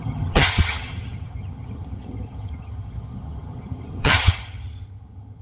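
Two hand-thrown throw-down firecrackers going off, one near the start and one about four seconds later: each a single sharp, very loud bang with a short echo after it.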